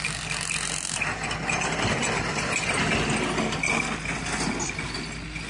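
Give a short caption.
A racing bull pulling a light two-wheeled cart over ploughed dirt: a steady clattering rattle of the cart and hooves.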